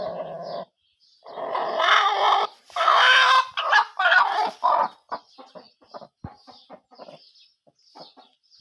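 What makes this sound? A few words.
chicken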